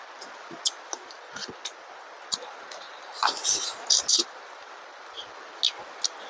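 Close-up eating sounds: scattered wet mouth clicks and smacks while chewing, with louder clusters about three and a half and six and a half seconds in.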